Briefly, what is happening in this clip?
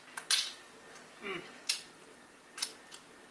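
Close-miked mouth sounds of someone biting and chewing a seasoned chicken wing dipped in buffalo sauce: a string of sharp, irregular wet clicks and smacks.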